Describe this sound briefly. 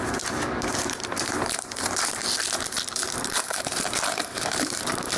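Foil wrapper of a Panini Contenders football card pack being torn open and crinkled by hand.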